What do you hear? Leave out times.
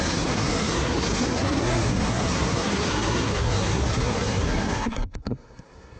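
Class III whitewater rapids rushing, mixed with wind rumbling on the microphone.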